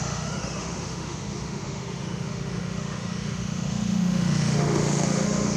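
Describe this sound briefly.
Motor vehicles passing on a nearby road.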